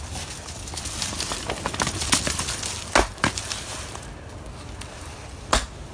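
Axe striking firewood: two sharp chops about two and a half seconds apart, the first followed quickly by a lighter knock.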